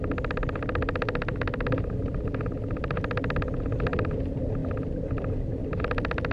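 Outboard motor running steadily under a fishing reel's fast ratchet clicking, which comes in spells of one to two seconds with short pauses between.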